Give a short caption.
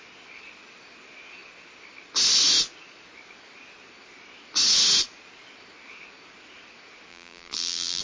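Barn owl owlets giving their hissing, rasping begging calls.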